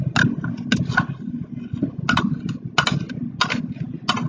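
A metal table knife scraping and knocking against a plastic measuring cup to get shaving cream out, heard as about eight sharp, irregularly spaced clicks.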